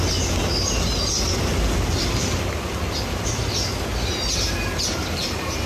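Small birds chirping in short, scattered high notes over a steady low background rumble.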